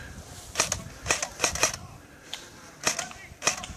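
Airsoft rifles firing single shots: about seven sharp cracks at uneven intervals.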